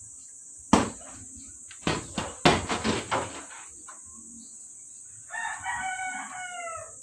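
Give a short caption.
Gloved punches landing on a hanging heavy bag in irregular flurries of sharp thuds.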